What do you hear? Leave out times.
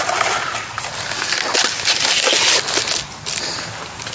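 Hands digging into and scraping loose, dry soil while setting pansies into the bed.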